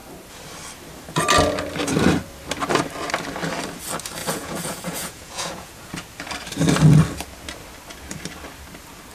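Small clicks, taps and rustles of hands working with wires and a toggle switch over a circuit board, and a soldering iron being lifted from its stand, with two louder knocks, one about one and a half seconds in and one about seven seconds in.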